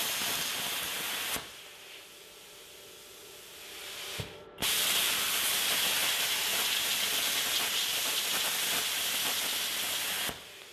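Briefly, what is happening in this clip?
Hitbox HBC45 plasma cutter cutting 5 mm aluminium.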